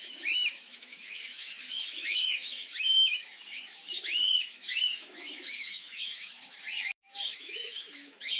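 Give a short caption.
A colony of budgerigars chattering together, a dense, unbroken stream of many overlapping short chirps.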